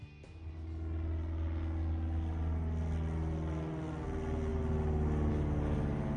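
Propeller airplane flying low overhead, its engine drone swelling about half a second in and then holding loud and steady as it passes.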